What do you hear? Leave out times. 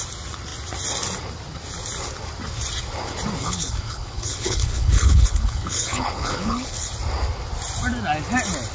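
Grass rustling and brushing as a dead deer is handled in a field.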